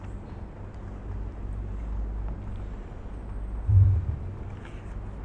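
A steady low background rumble, with a short, louder low thump about three and a half seconds in.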